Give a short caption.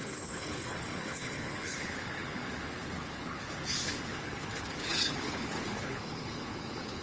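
City buses pulling out of a station exit over steady traffic noise. A bus engine swells as one bus turns out.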